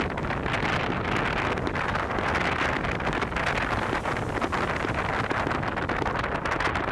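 Steady rushing wind noise on the microphone, full of fine crackles and with no distinct bangs.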